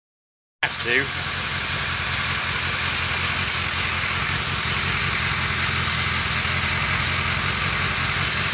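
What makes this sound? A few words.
motorcycle engine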